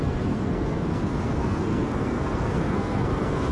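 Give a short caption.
Steady rumble of surf on a beach, mixed with wind buffeting the microphone.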